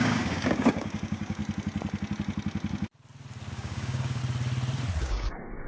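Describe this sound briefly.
Motorcycle engine running hard through a shallow rocky river, with a fast, even exhaust pulse over the splash of water.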